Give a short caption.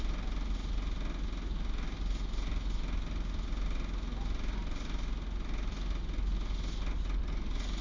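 Optare Solo M950 single-deck bus's diesel engine running, heard from inside the passenger saloon as a steady low drone.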